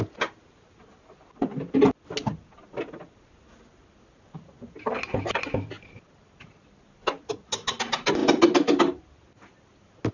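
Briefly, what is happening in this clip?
Plastic parts of a ride-on toy excavator being handled and fitted together by hand.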